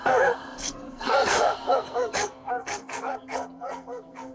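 A dog barking again and again: a few loud barks, then a quicker run of fainter barks, about three a second, that die away.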